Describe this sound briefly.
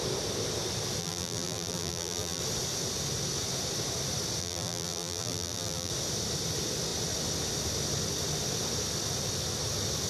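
Steady drone of road traffic from the nearby elevated road, with a constant high-pitched buzz laid over it.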